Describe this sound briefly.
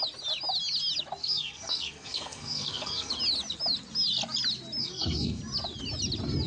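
A brood of baby chicks peeping continuously: many overlapping high-pitched chirps.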